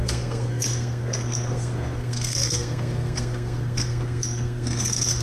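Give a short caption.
Poker chips clicking and clattering as they are handled at the table, with two short rattling riffles, over a steady low hum.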